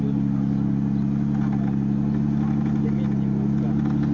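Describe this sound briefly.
An off-road 4x4's engine running at steady revs while a vehicle stuck in swamp mud is winched out on a steel cable: a continuous low drone that stays level throughout.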